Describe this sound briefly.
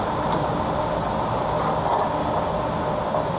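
Low steady background hiss of a quiet room.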